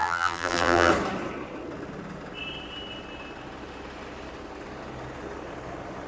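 Farmtrac 45 Super Smart tractor's diesel engine starting, loudest about a second in, then settling into a steady idle. The engine sounds like a Ford 3600's, since the tractor uses the same engine. A short high beep comes about three seconds in.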